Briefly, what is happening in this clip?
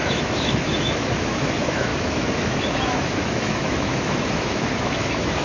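Steady rushing of fast-flowing muddy floodwater, a constant even noise with no let-up.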